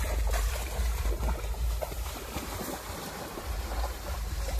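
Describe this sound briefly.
Crabs and a bird roasting on a stick grill over hot embers, giving a steady sizzling hiss with scattered small crackles, over a low rumble of wind on the microphone.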